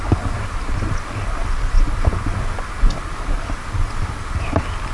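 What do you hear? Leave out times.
Ski boots crunching and ski pole tips planting in packed snow during a walk along a bootpack: irregular sharp knocks and crunches, with a steady low wind rumble on the microphone.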